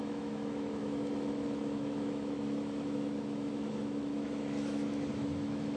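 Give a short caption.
ASC T-128 tornado siren winding down after its test, its pitch sliding slowly downward over a steady low hum.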